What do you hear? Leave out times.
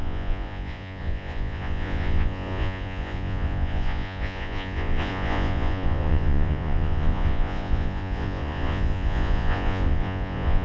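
Wind buffeting the microphone of a GoPro Hero 3 camera on a mountain bike ridden fast downhill, mixed with the rumble and rattle of the bike and tyres over a dirt trail, with a few sharp clicks from the rough ground.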